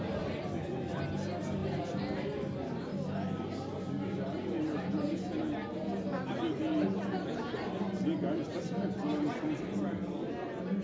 berlin - neuodessa
neuodessa, bar, talk